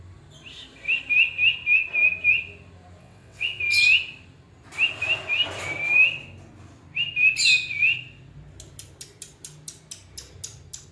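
Pet parakeet whistling runs of quick, rising chirps in four short bouts, each loud. They are followed, for the last three seconds, by a run of sharp clicks at about four a second.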